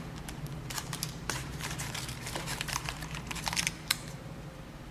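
Thin plastic accessory bags crinkling and rustling as a small bag of spare earbud tips and a bundled cable are handled and lifted out of a cardboard phone box, with irregular light clicks and taps.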